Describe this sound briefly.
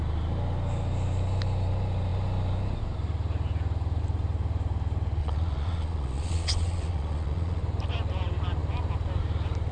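Motorcycle engine and wind noise picked up by a bike-mounted camera while riding at town speed: a steady low rumble.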